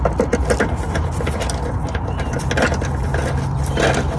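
Scattered light clicks and taps as a copper brake pipe with brass fittings is handled in gloved hands and offered up to a pipe fitting, over a low steady hum.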